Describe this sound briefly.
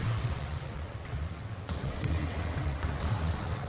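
Soccer ball kicked and bouncing on a hard gym floor: sharp knocks at irregular intervals.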